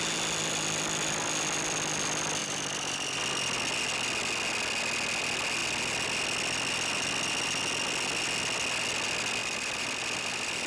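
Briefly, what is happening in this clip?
Electric motor and propeller of a GWS Beaver model plane whining steadily, picked up close by the plane's onboard camera over a heavy hiss of rushing air.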